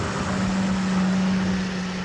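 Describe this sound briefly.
Diesel engine of a Caterpillar wheel loader running steadily on sand.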